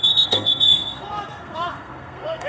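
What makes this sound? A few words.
whistle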